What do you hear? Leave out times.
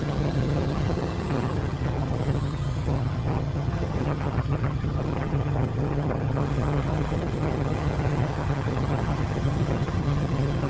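Trail motorcycle engine running steadily as the bike rides along a forest road, its pitch shifting a little with the throttle, over a rush of wind and road noise.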